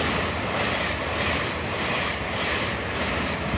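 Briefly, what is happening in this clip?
Great Western Railway Hitachi Intercity Express Train passing at speed on the near track.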